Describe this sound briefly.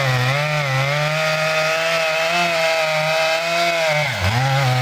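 Stihl MS 881 Magnum chainsaw, a 121.6 cc two-stroke, running at high revs while cutting through big logs during its break-in; the engine note wavers as the chain loads up in the wood.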